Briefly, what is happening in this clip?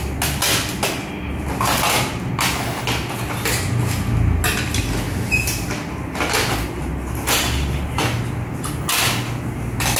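Plastic audio cassette cases clacking together as they are handled and stacked.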